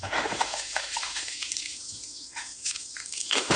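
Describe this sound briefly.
Hands crushing and squeezing soft, wet cornstarch chalk dipped in blue iron-oxide paste in a basin of water: wet crumbling, crackling and dripping.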